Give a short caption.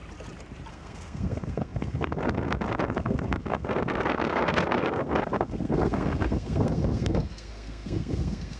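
Gusting wind buffeting the microphone over the running engine of a small passenger ferry.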